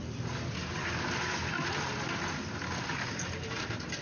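Cooking noise at an apam balik griddle: a rushing hiss that swells in the middle, with light clicks of metal utensils on the cast-iron pans and a steady low hum underneath.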